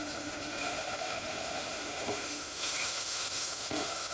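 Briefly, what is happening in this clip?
Tomato purée sizzling in hot oil with whole spices in a pot, a steady frying hiss that starts suddenly as the purée hits the oil.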